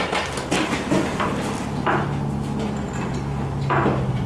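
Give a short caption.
Pittsburgh hydraulic floor jack being pumped to lift a heavy cast-iron wood cook stove on a 2x6.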